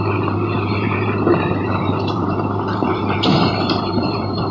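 Steady low drone of a pickup truck's and an excavator's engines working as the excavator tows the truck and fifth-wheel trailer, with a few short knocks and creaks, the loudest about three and a half seconds in.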